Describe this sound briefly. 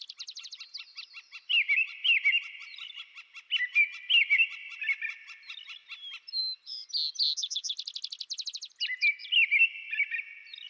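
Vesper sparrow and American robin singing: phrases of slurred notes running into higher trills.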